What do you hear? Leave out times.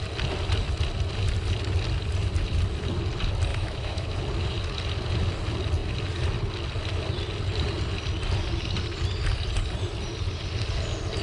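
Steady low rumble of a bicycle riding on a tarmac path: road tyres rolling, with wind from the bike's own speed buffeting the camera microphone.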